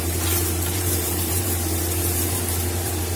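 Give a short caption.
A steady low hum from a running appliance or electrical source.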